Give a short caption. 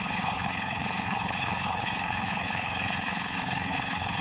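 Kama 9 hp single-cylinder diesel engine of a walk-behind power tiller running steadily under load as its rotary tines till the soil.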